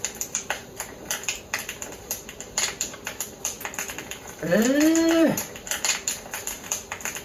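A man's drawn-out, rising-then-falling "aah" of satisfaction after a sip of beer, lasting about a second, a little past the middle. Light, irregular crackling clicks go on throughout.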